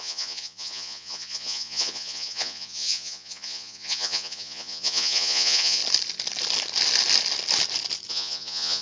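Plastic wrapper of a sotanghon noodle packet crinkling as it is handled and opened, with the dry, brittle vermicelli crackling as it is pulled apart: a dense crackle of many small clicks, busier in the second half.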